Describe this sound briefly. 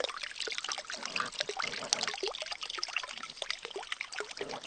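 Water trickling and splashing steadily into a small pond from spinning bamboo water wheels.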